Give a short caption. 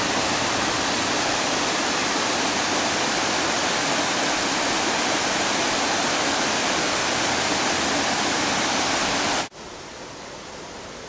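Waterfall: water cascading over rock ledges with a loud, steady rush.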